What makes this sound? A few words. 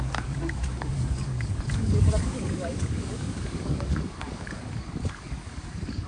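car engine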